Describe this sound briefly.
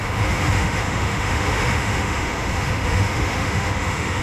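Wind rushing over the camera microphone on a motorcycle cruising at highway speed, a steady low rumble with the engine's even drone underneath.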